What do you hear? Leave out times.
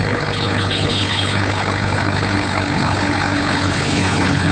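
Hindustan 50 tractor's diesel engine running steadily under load as it hauls two heavily loaded sugarcane trolleys, growing louder as it approaches.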